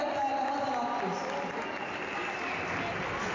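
An announcer's voice echoing through a large hall's loudspeakers, giving way about halfway through to audience applause.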